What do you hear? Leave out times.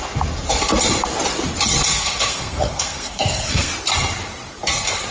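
Footsteps climbing an aluminium ladder.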